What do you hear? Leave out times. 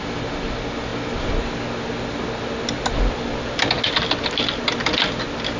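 Computer keyboard typing.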